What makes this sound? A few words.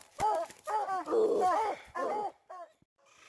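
dog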